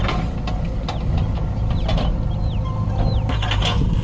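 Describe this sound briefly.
Diesel engines of a JCB 3DX backhoe loader and a John Deere tractor running steadily as the loader works.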